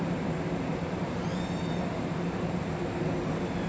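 Steady low hum of room background noise, with a faint cluster of high-pitched tones for about half a second near the middle.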